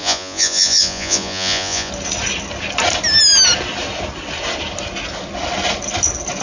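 Kitten mewing: a few short high-pitched squeaks about a second in, then a longer mew that falls in pitch about three seconds in.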